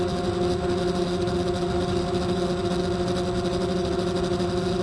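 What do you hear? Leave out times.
Emax Nighthawk 250 racing quadcopter's brushless motors and propellers whining steadily, heard from on board.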